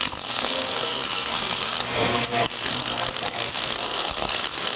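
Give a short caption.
MIG welding arc crackling and hissing steadily through a vertical weld, running 1.0 mm wire at a wire speed of 180 and 21 volts on 20 mm plate.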